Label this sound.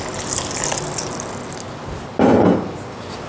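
pouring water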